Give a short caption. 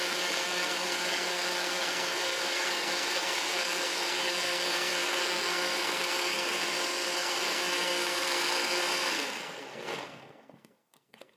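Countertop blender running at a steady speed, blending kale into a frozen-blueberry fruit smoothie.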